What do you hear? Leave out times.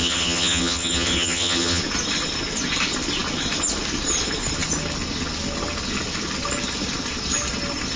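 Birds chirping and singing in a morning chorus over a steady high insect buzz.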